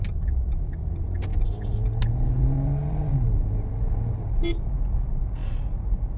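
Car engine and road rumble in city traffic. The engine note rises for a second or so about one and a half seconds in as the car speeds up, with a few sharp clicks over it.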